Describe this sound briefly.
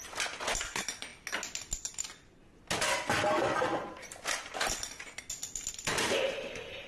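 Hard plastic toy guns clattering and clacking as they are handled, with many sharp knocks and clicks and a few stretches of rushing noise.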